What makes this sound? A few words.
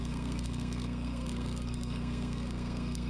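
engine welder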